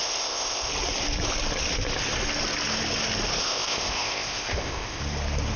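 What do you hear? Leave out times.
A small mountain stream rushing steadily over rocks, with a few faint footsteps on stone.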